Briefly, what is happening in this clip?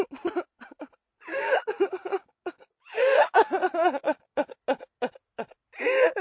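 A high-pitched voice sobbing and moaning in short broken bursts.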